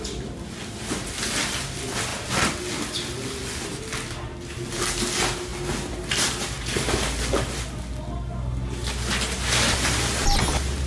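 Plastic protective wrap crinkling and rustling in irregular bursts as a flat-screen TV is pulled out of it, with one sharp knock near the end.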